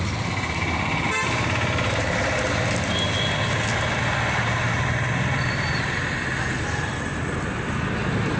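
Road traffic going by, with engine rumble swelling and fading as a vehicle passes. A vehicle horn gives one short toot a little under one and a half seconds in, the loudest sound.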